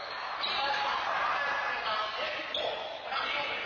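Players' voices echoing around an indoor handball court, with a few short sharp knocks of a handball bouncing.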